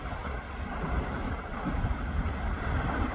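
Erupting volcanic vent fountaining lava: a continuous rough rumble with uneven low pulses.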